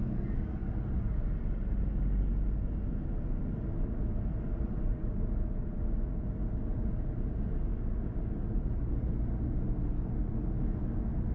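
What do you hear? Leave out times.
Steady low rumble of a car driving: road and engine noise from the moving car.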